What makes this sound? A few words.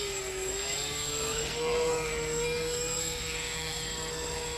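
model airplane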